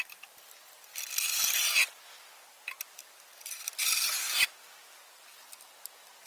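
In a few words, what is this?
rasping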